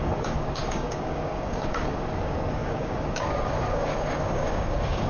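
A few faint, scattered clicks and taps of small objects being handled in a quiet room. A faint, steady high hiss starts about three and a half seconds in.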